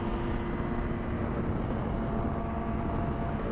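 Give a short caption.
Motorcycle cruising at a steady highway speed: an even engine drone under heavy wind rush on the rider's microphone.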